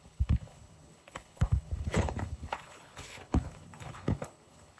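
Irregular thumps and knocks, about half a dozen in five seconds.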